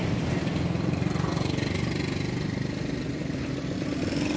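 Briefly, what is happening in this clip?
Street traffic with motorcycle engines running and passing close by, over a steady low rumble.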